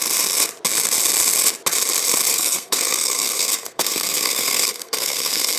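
Gasless flux-core wire-feed welding arc from a WR0-250 welder, crackling and hissing steadily as a full-power weld bead is laid, with brief breaks about once a second.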